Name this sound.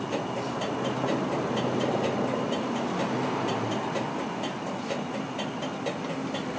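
percussion music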